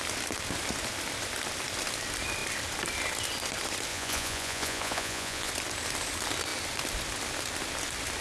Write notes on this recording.
A constant rain is falling since this morning. All is wet everywhere. In the forest, birds are going to sleep, it's quite late now. The rain is falling on maple leaves. Water tricle everywhere.